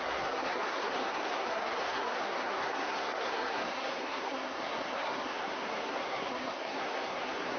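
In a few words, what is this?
stream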